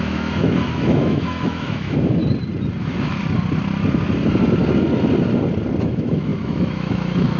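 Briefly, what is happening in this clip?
Motorcycle engine running at low speed while riding along a rough dirt track.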